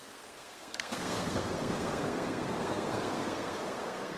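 Small surf breaking and washing up the sand at the water's edge, the wash swelling louder about a second in.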